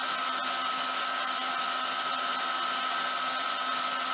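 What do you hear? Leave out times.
Vevor portable handheld metal-cutting bandsaw running on its slowest speed, the blade steadily cutting through a 20 mm thick, 100 mm wide block of mild steel. An even, unchanging motor whine with a steady high tone.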